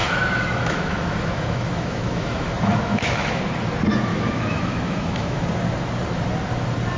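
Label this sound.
baseball bat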